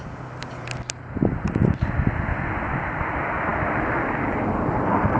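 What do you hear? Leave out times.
Outdoor street ambience with wind buffeting the microphone in gusty low thumps.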